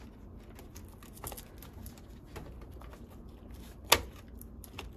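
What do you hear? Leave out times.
Irregular small clicks, taps and rustles of hands working among wiring and plastic valve parts under a draft beer dispenser while prying the cup sensor off the valve's plunger head.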